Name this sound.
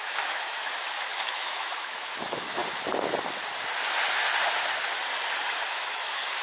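waves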